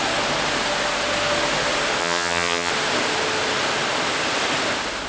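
A tall waterfall's falling water rushing in a dense, even, steady hiss.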